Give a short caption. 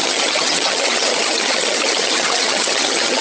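River water rushing over rocks, a steady, unbroken rush.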